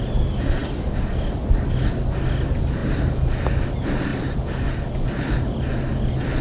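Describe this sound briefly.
Woodland ambience: a steady high insect drone with repeated short high bird chirps.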